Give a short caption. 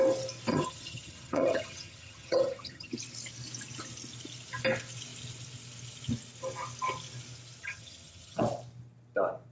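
Tap water running into a stainless steel sink while a stainless steel pan is scrubbed with a sponge and rinsed, with frequent clanks and knocks of the metal pan against the sink, some of them ringing.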